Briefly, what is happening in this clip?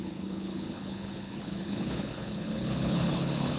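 Quad bike (ATV) engines running as the bikes climb a dirt track, the engine note rising and falling with the throttle.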